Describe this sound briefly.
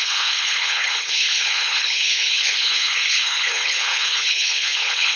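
Bosch handheld circular saw mounted upside down under a homemade steel saw bench, running and cutting into a thick, very hard log that is turned against the blade. The steady, loud cutting noise drops briefly a few times.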